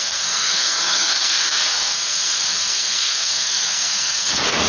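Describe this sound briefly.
Fiber laser cutting head cutting 2 mm stainless steel sheet: a steady loud hiss of assist gas blowing through the nozzle.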